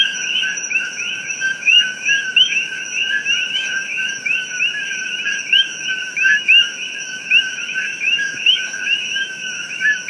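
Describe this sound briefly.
Dense night chorus of many coqui frogs (Eleutherodactylus coqui), their short rising "co-qui" calls overlapping continuously. A steady high-pitched drone runs above them.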